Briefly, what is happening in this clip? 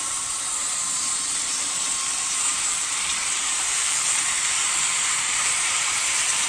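Model railway train running on its track.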